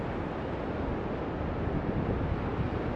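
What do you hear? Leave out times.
Ocean surf breaking and washing steadily, with wind noise on the microphone.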